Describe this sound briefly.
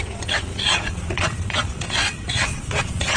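A metal spoon scraping and stirring burong isda (fermented rice and fish) in a cast-iron pan.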